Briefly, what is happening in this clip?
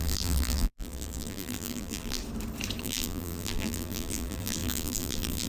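Thin plastic film peeled off a candy tray with crinkling and many small sharp crackles.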